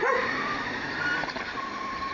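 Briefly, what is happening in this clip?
Electric RC car on a 4S battery pack driving away, its motor a faint whine that slides slightly down in pitch.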